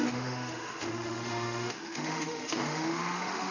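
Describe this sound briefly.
Electric juicer motor running as carrots are pushed through it. Its pitch sags and recovers again and again as each carrot loads the motor.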